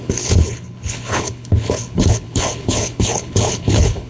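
A spoon stirring and scraping thick cake batter in a metal mixing bowl, with irregular knocks and scrapes against the bowl.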